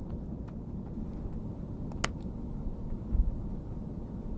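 A cat licking and grooming itself, with faint small ticks over a low steady rumble and one sharp click a little over two seconds in.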